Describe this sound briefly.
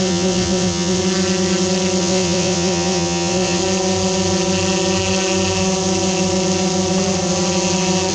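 Aircraft running steadily.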